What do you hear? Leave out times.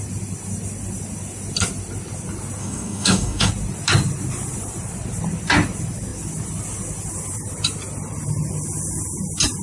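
Metal ring spanner clinking against the oil drain plug of a Toyota Grand New Avanza as the plug is worked loose: about a dozen sharp metallic clicks at irregular intervals.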